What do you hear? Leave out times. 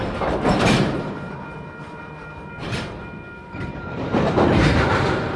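Freight-car couplers slamming together as slack runs in and out along a moving train.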